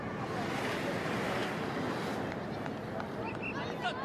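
Steady outdoor background noise with wind and indistinct voices, and a few sharp clicks about two and a half seconds in.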